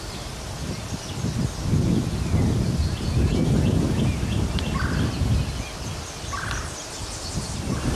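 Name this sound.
wild turkey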